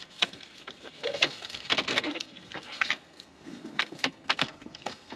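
Irregular knocks, clacks and scrapes of stones being shifted as an anchor is worked in among the rocks of a stone packing.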